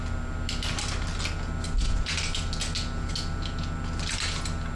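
Light clicks and rattles of a revolver being spun on a finger and handled, with a dull thump about two seconds in and a few more clicks near the end.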